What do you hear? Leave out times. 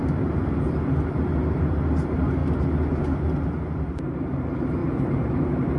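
Steady cabin drone of a Boeing 737-800 in cruise, engine and airflow rumble heard from inside the cabin by the window.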